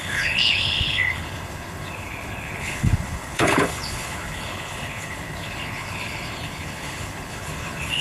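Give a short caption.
Birds chirping again and again over a steady low background.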